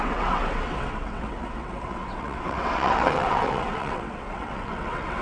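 Street traffic heard from inside a car: a steady low engine rumble, with vehicles passing close by that swell loudest about three seconds in.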